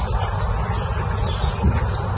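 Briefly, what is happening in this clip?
Wild birds singing: many short, high whistled notes repeating throughout, over a steady low rumble.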